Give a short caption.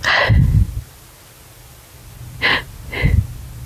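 A woman sniffling and breathing in short, sharp bursts close to a phone's microphone, about ten in all with pauses between. Some of the breaths hit the microphone with a low thump.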